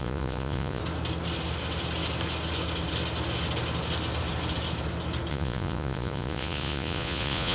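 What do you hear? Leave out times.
A heavy excavator's engine and the hydraulic vibroflot of a stone-column rig run with a steady low drone.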